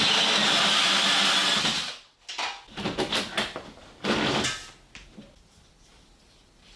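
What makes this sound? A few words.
power tool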